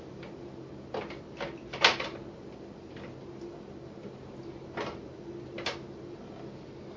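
Short plastic clicks and taps as blue hose clips and tubing are worked off the plastic fittings of a reverse osmosis filter cartridge, about six in all, the loudest a little over one and a half seconds in.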